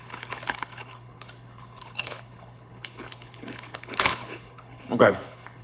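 Doritos tortilla chips being chewed, a string of crisp crunches with the loudest about three and a half seconds in, and a crinkle of the foil chip bag, over a steady low hum.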